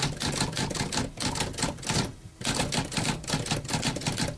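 Typewriter keys clacking in a fast run, about six strokes a second, with a short pause about halfway through.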